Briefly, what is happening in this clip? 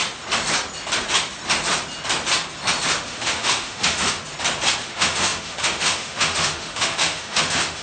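Saree loom weaving.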